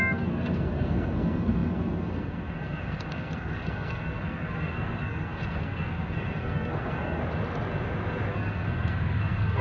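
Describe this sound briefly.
A train running by with a low diesel rumble, a few sharp clicks and a steady high whine for about the first two-thirds.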